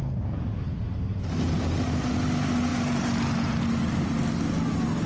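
Motorcycle engines running with a dense low rumble; about a second and a half in the sound grows brighter and fuller, with a steady hum over the top.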